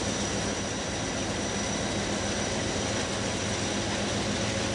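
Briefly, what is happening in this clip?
Freight train rolling past close by: the steady rumble and rattle of loaded trash-container cars and tank cars on the rails.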